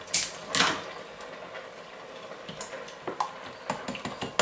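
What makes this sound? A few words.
carton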